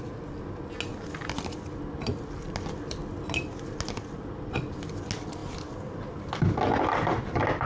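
Light clicks and taps of rigid plastic top loaders being lifted off acrylic card stands and gathered by gloved hands, with a louder run of plastic clatter about six and a half seconds in.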